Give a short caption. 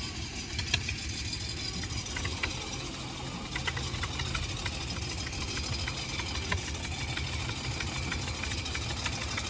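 The engine of a trailer-mounted, engine-driven welder running steadily at idle, with a few faint ticks over it.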